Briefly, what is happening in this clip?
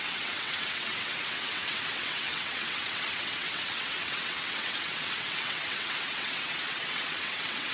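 Steady rain falling, an even hiss of many drops that keeps the same level throughout.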